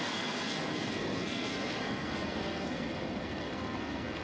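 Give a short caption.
A large jet airliner passing close.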